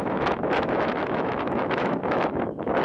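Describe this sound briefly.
Wind buffeting the microphone as a steady, dense rush.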